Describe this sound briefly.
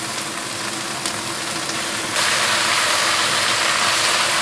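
Leafy greens stir-fried in a black iron wok on a gas burner. First the spatula scrapes and knocks a few times in the hot, oiled wok.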